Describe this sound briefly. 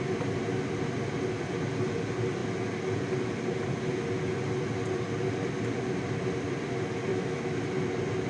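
Steady electric fan hum with a constant pitch.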